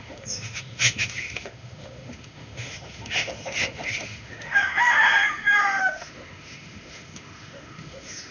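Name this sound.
rooster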